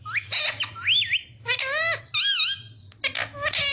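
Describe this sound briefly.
Derbyan parakeet calling in a run of about nine short, high-pitched squawks, each swooping sharply up or down in pitch, in quick clusters.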